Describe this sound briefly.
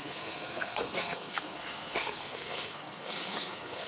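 A steady, high insect drone from a chorus of insects, unbroken and even in level, with faint scattered clicks and rustles beneath it.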